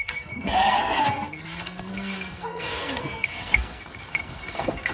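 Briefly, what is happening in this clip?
Sheep bleating.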